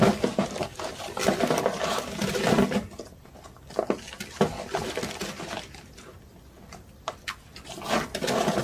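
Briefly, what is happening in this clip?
Irregular knocks, clicks and footfalls of someone moving about in the old brick chimney and the floor below it.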